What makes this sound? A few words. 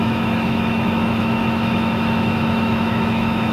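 machine hum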